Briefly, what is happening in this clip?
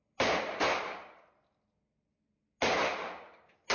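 FMK 9mm C91 pistol firing 115-grain Fiocchi rounds.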